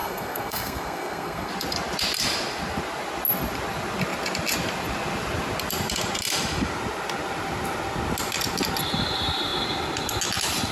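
Scattered light metallic clicks and taps of small bolts being handled and threaded by hand into a motorcycle engine's magneto side cover, over a steady background hum.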